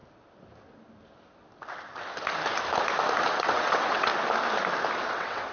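Audience applauding, starting suddenly about one and a half seconds in after a quiet pause and tapering off near the end.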